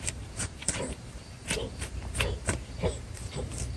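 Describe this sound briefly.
Small dog digging in loose dirt with its nose down in the hole: quick, irregular scratches of claws in soil, with sniffs in between. Faint.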